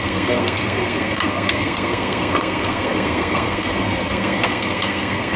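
A steady fan hum, with scattered light clicks of a metal utensil against a pan.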